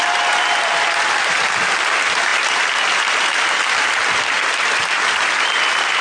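Large audience applauding steadily, a dense patter of clapping.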